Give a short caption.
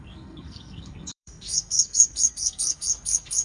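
Cage finches chirping: soft, scattered high chirps over a low steady hum.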